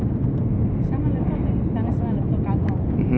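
Steady cabin noise of an Airbus A330-300 on short final, engine and airflow noise heard from inside the passenger cabin, with a few faint voices over it.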